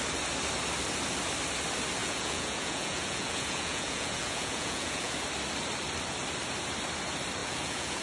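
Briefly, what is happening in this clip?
River rapids: whitewater rushing steadily over and between boulders, loud and close.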